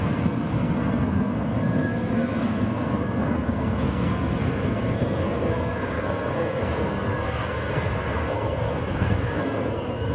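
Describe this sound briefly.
Airbus A320-family airliner's twin jet engines at take-off power during the take-off roll. A steady, continuous roar with a thin high whine held through most of it.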